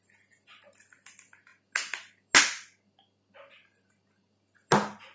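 Press-stud snap buttons on a leather axe sheath clicking: three sharp snaps, about one and a half seconds in, a loud one just after and one near the end, with faint rustling of leather between.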